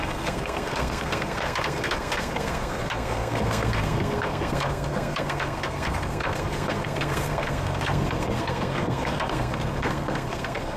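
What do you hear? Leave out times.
Suzuki Jimny JB43's 1.3-litre four-cylinder petrol engine running at low, slightly varying revs, heard from inside the cab. Frequent sharp knocks and rattles come through as the lifted 4x4 jolts over a rutted, muddy track.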